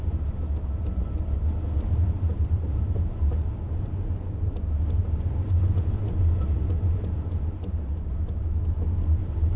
Crewe St, Seahouses, UK - flagpole and iron work in wind ...
flagpole lanyard and iron work in wind ... xlr sass to zoom h5 ... bird calls from ... herring gull ... starling ... grey heron ... jackdaw ... lesser black-backed gull ... unedited ... extended recording ...